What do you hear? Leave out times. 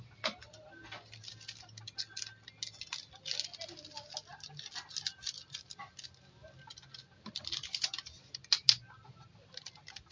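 Small plastic seasoning sachets crinkling and rustling as they are snipped open with scissors and shaken out over a plate, in irregular clusters of sharp little clicks, with a faint steady low hum underneath.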